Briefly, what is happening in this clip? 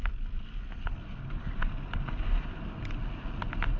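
Downhill mountain bike running fast over a loose dirt and gravel trail: steady tyre and wind rumble on the camera microphone, broken by frequent sharp clicks and rattles as the bike goes over rough ground.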